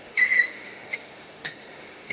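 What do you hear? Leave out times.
Court shoes squeaking on the badminton court floor.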